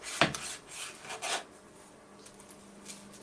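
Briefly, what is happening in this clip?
Large kitchen knife sawing through crisp puff pastry and pork fillet, scraping on a wooden cutting board.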